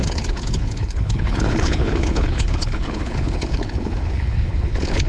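Downhill mountain bike ridden fast down a dry, gravelly dirt trail: a steady low wind rumble on the body-mounted camera's microphone, with constant clicks and rattles from the tyres on loose dirt and the bike clattering over the rough ground.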